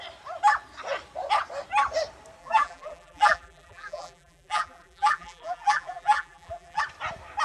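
A pumi barking over and over in short, high yaps, about two or three a second, while running an agility course.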